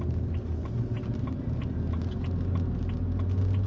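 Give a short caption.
Inside a car driving on a wet road in rain: low engine hum and tyre and rain hiss.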